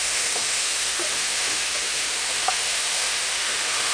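Seasoned chicken frying and browning in a hot pot: a steady sizzle with small scattered pops and one sharper pop a little past halfway.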